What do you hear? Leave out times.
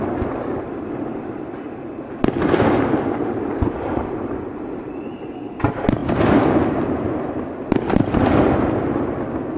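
A fireworks display.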